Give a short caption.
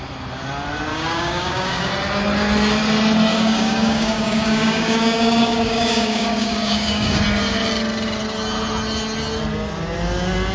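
Several racing karts' two-stroke engines running on the circuit, overlapping, their pitch falling and rising again and again as the karts slow and accelerate around the track.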